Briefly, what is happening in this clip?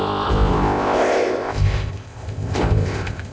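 V-twin flat-track motorcycle accelerating hard and passing close by.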